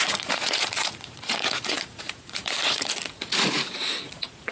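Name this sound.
foil wrapper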